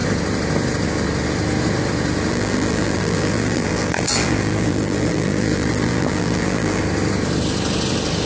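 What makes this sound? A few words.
cricket bat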